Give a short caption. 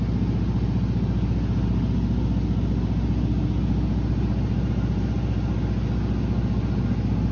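A small propeller plane's engine and propeller droning loudly and steadily in cruise flight, heard from inside the cabin.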